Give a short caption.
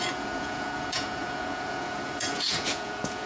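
A few light metallic clinks and taps as a steel flat bar is handled and set against the steel bracket of a foundry's lid-opening foot lever.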